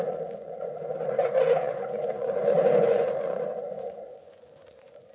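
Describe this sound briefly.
Radio-drama vocal effect of an invisible beast moaning and sobbing as it struggles.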